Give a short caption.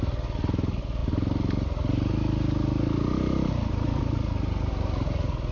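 A motor vehicle engine running continuously.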